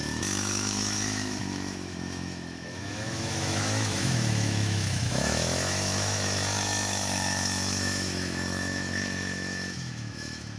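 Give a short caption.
Quad bike engines running and revving, the engine note climbing and falling back several times as the throttle is opened and eased off.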